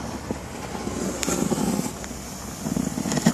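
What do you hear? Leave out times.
A car engine running at low speed as it tows a wooden plow through snow.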